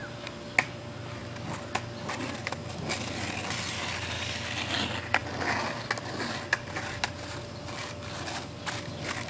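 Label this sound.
skateboard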